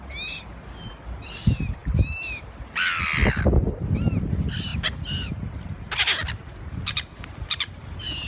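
A flock of black-headed gulls calling, with short harsh cries repeated again and again, some overlapping. A few loud rushing noises and low thumps come in between, the loudest a little after two and a half seconds in.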